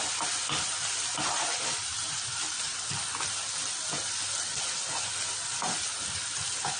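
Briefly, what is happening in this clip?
Onion-tomato masala frying in a non-stick kadai with a faint, steady sizzle while a wooden spoon stirs it. Scattered light taps of the spoon against the pan run through it.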